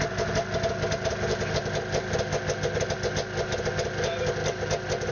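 Arctic Cat snowmobile's two-stroke engine idling steadily.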